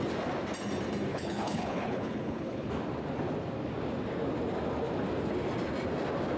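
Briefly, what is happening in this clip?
Freight train's covered hopper cars rolling past close by, steel wheels rumbling and clicking over the rail joints in a steady, continuous passage.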